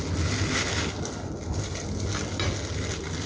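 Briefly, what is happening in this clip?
Plastic food-prep gloves rustling as hands handle sliced century egg.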